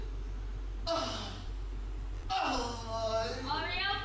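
An actor's wordless vocal cries: a short breathy sigh with falling pitch about a second in, then a longer drawn-out cry that drops and climbs again and is held near the end.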